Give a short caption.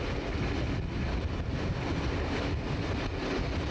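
DE II diesel multiple unit running at steady speed: a continuous rumble of engine and wheels on rail, with wind on the microphone and a few sharp clicks as the wheels pass over rail joints.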